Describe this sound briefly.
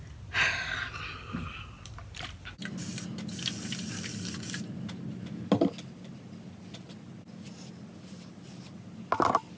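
Hair-styling handling noises: rustling and scraping as gel is scooped from a jar and brushed into the hair, with a few sharp knocks.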